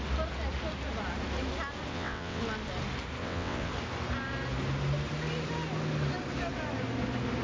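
Rainy city street: a steady hiss of rain and wet traffic, with people's voices in the background and a vehicle engine humming for about a second and a half, about four and a half seconds in.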